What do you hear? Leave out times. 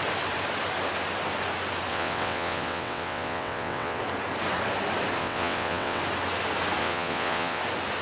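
Ocean surf breaking and washing up a beach.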